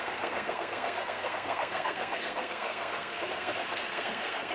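Broth for a large paella boiling hard in a wide pan: steady bubbling with scattered small pops.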